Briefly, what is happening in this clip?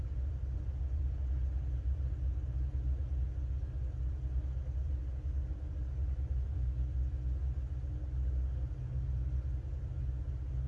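Birchwood 22 river cruiser's engine running steadily under way at cruising speed, heard from inside the cabin: an even low drone with a steady hum above it.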